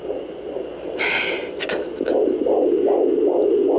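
Handheld fetal Doppler speaker whooshing as its probe searches the belly, with a short scratchy hiss about a second in. From about two seconds in it picks up a rhythmic pulsing of about three beats a second: the unborn baby's heartbeat.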